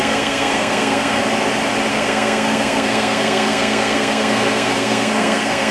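Steady hum and fan whir of a powered-up YCM Supermax CNC vertical machining center idling, with its cabinet cooling fan running behind the vent grille. The hum holds one even pitch with no change.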